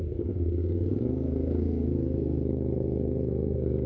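Sport motorcycle engine running at low speed, its note stepping up about half a second in and then holding steady.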